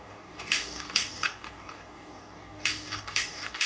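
Handling noises as a hand-held hair dryer is picked up: a few short clicks and knocks about a second in, then a quick cluster of them near the end.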